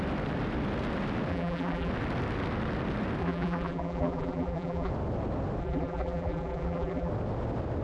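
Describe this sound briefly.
Dodge Hellcat V8 engines racing at full throttle over a loud, steady rush of noise.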